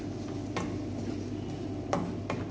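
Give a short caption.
A wooden spatula stirring chicken and bell peppers in a nonstick wok.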